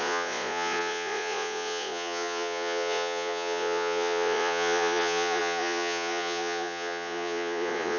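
Racing superbike engines running at high revs on track. The engine note climbs a little toward the middle and then eases off.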